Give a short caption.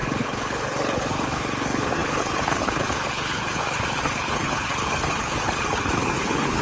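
Steady rushing wind noise on the microphone from riding along a road.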